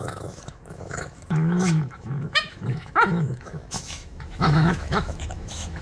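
Two small Shih Tzu–type puppies play-fighting: repeated low play growls, with two sharp high yelps about two and a half and three seconds in.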